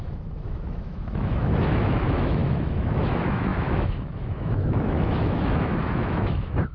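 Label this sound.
wind noise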